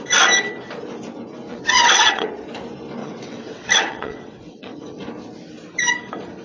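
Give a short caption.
Hand-cranked emergency drive of a locomotive turntable.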